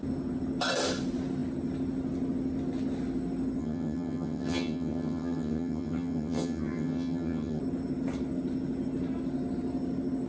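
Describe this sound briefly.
A steady machine hum, with scattered light clicks and knocks of a ladle and vegetables against a metal cooking pot.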